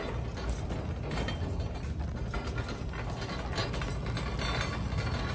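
Wire shopping cart being pushed, its wheels and frame rattling with many small faint ticks.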